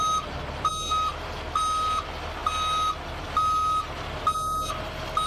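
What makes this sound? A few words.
reversing alarm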